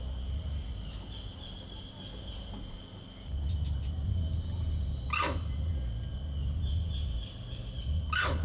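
Long-tailed macaques calling: two short, sharp calls about three seconds apart, one near the middle and one near the end.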